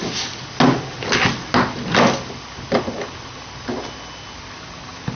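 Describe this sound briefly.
Irregular clicks, taps and knocks from small tools and parts being handled on a workbench.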